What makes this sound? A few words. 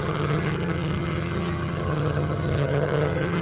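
motorcycle engine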